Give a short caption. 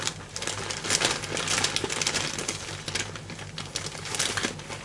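Rummaging by hand: continuous rustling and crinkling with many small clicks and light knocks, as things are searched through for a yarn label, over a faint low hum.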